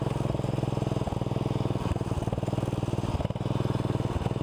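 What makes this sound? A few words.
lawn tractor engine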